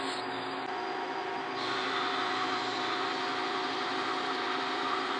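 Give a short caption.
Metal lathe running and taking a 50-thousandths-deep turning cut on a 1144 steel bar: a steady whine of several tones from the lathe's drive, with the hiss of the cut over it. The 1144 steel breaks into small chips, much like cast iron.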